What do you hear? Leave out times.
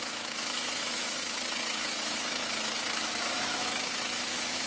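Small 190 cc Honda petrol engine running steadily under load, driving a rotating sweeper brush that throws snow, with the ATV's engine running too.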